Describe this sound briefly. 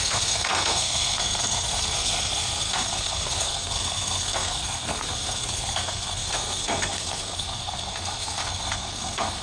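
Rotary trommel soil sifter running: the mesh drum rattles as it turns on its rubber roller wheels, with soil hissing through the screen and small stones clicking now and then.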